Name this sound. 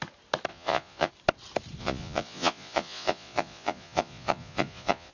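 knife chopping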